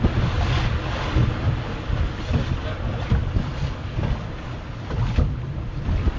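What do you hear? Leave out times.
Wind buffeting the microphone, with choppy water slapping against a moving boat's hull.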